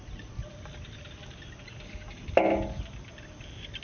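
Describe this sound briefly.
Metal ladle clanking and scraping against a metal cooking pot.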